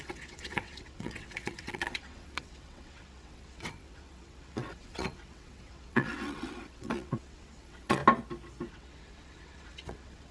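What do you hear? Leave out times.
Wooden spoon stirring and tossing a spicy sauce and vegetables in a glass mixing bowl, with irregular clinks and knocks of the spoon against the glass over a low steady hum.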